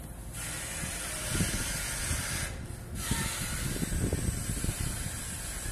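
A steady hiss that starts suddenly just under half a second in and breaks off briefly about two and a half seconds in, over a low, uneven rumble.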